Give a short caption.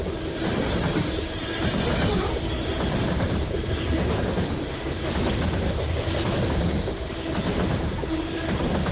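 Freight train of covered hopper cars rolling past close by, its wheels clacking in a steady rhythm over a continuous rumble.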